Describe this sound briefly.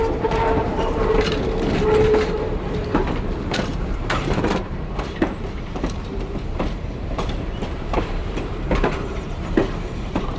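Heavyweight steel passenger coaches rolling past close by, their wheels clicking and knocking over the rail joints.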